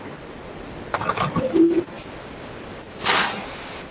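Low call audio with a brief faint murmur of a voice in the middle, then one short, sudden noisy whoosh about three seconds in that fades quickly.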